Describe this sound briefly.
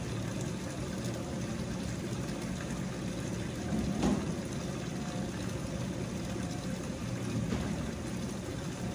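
Tap water pouring in a steady stream into a large stainless steel stockpot of tomato masala, splashing into the thick sauce, over a steady low hum.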